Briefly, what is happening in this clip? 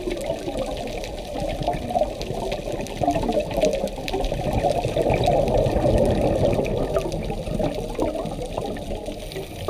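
Scuba diver's exhaled bubbles gurgling out of the regulator, heard underwater.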